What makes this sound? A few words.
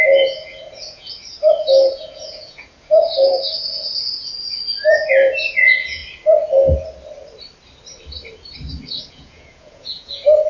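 cuckoo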